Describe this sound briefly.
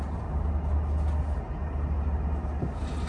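Steady low rumble inside a CRH2E high-speed sleeper train car.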